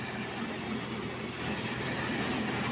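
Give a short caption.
Engine-driven mobile rice mill running steadily.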